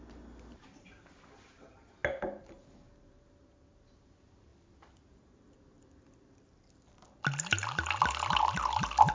wine pouring 77mel 190213
Pouring liquid from wine bottle into glass.
liquid, wine, pouring, glass